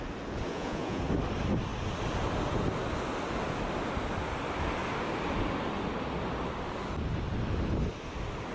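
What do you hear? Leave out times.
Sea waves washing steadily, with wind buffeting the microphone in uneven low gusts.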